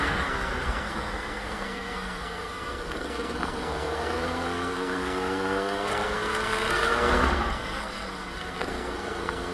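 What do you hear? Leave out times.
Onboard sound of a Sodi kart's Rotax two-stroke engine at race pace.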